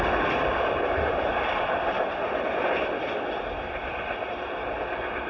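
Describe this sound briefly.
Freight train passing close by.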